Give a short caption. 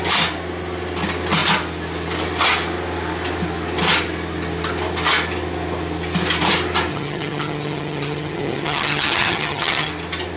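Komatsu PC45MR mini excavator's diesel engine running steadily, with a dozen or so irregular metallic clanks and knocks from the machine's working parts.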